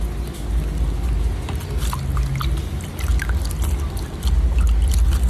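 Wet kite plastic being handled while a piece of adhesive tape is picked off it: soft crinkles and small scattered clicks over a steady low rumble.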